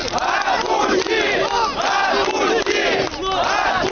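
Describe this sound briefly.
A large crowd of protesters shouting together in a dense mass of voices.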